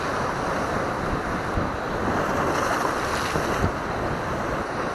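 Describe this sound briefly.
Sea waves washing against a rocky shore, with wind buffeting the microphone.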